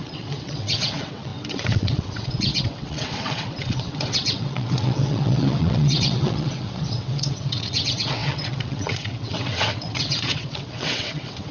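Gloved hands working potting soil around an aloe in a plastic basin: irregular rustling, scratching and crackling of soil and leaves, over a steady low rumble.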